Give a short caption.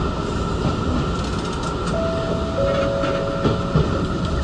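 Nishitetsu Kaizuka Line train running, heard from inside the passenger car: a steady rumble of wheels and running gear with a constant hum.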